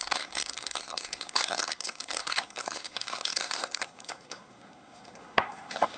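Foil booster pack wrapper crinkling and tearing as the pack is opened: a dense crackle for about four seconds, then quieter rustling and a single sharp click near the end.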